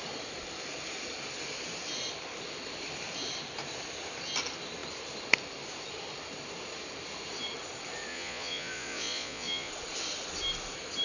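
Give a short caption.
Food sizzling on a hot Himalayan salt grill plate over a wood fire, a steady hiss, with scattered sharp clicks and taps as a knife and tongs work the vegetables on the plate.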